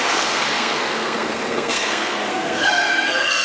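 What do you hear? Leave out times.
Continuous loud machinery noise on a rail coach factory shop floor.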